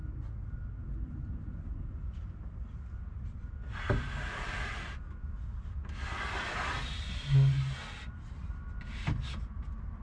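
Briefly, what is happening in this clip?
Wooden slatted bed frame being slid out: two long scraping slides.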